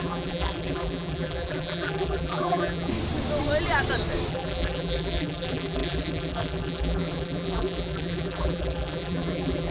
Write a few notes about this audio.
From the airport departure lounge, Towards the airport and into the cabin